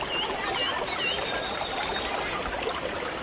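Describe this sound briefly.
Steady rushing noise like running water, with faint, short high chirps now and then.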